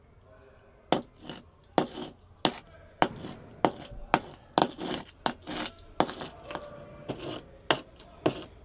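A small metal hand tool scraping and chipping at a rough concrete wall in quick repeated strokes, about two or three a second, starting about half a second in.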